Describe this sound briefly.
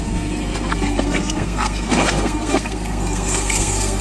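A JCB 3DX backhoe loader's diesel engine running steadily while the backhoe arm swings and works.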